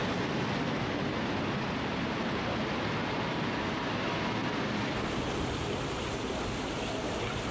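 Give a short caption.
Steady open-air city ambience: an even wash of distant traffic and street noise.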